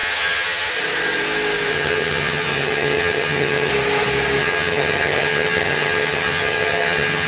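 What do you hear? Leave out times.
Angle grinder working a solid stainless steel bar: the motor whines up to speed and runs with a dense, steady grinding noise.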